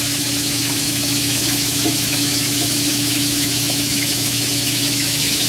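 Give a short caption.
Pompano frying in a pan of hot oil: a steady sizzle, with a few sharp pops of spattering oil.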